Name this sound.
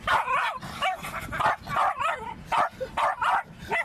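dog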